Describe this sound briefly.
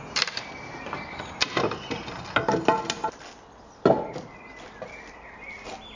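Wooden mallet striking the back of a froe to split coppiced sweet chestnut: sharp knocks at irregular intervals, some in quick runs. Between the blows there is crackling as the froe is levered and the wood splits along the grain.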